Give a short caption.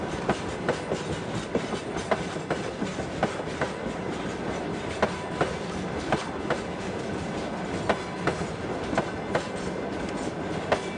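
Freight train wagons rolling past, their steel wheels clattering over the rail joints: frequent sharp clicks over a steady rumble.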